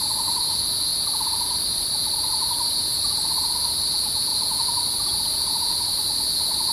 油茶園, 魚池鄉五城村, Nantou County - Cicada sounds
early morning, Birds and Cicada sounds
Yuchi Township, 華龍巷43號, 28 July